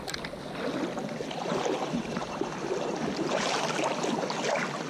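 Water of a small stream running: an uneven rushing noise with small irregular crackles.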